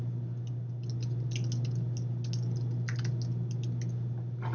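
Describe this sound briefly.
Typing on a computer keyboard.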